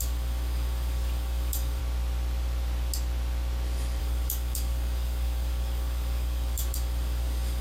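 Computer mouse button clicking about eight times at irregular intervals, some clicks in quick pairs, as wires are drawn. A steady low electrical hum runs underneath.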